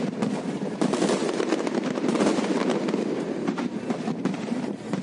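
Fireworks going off in a rapid, continuous barrage of bangs and crackling.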